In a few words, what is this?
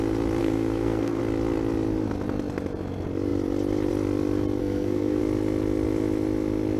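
dirt bike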